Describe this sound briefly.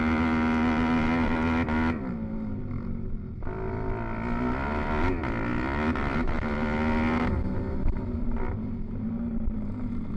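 A pit bike's small single-cylinder four-stroke engine running hard at race pace, loud and close. Its pitch climbs through each gear and drops at every shift or throttle cut, several times over.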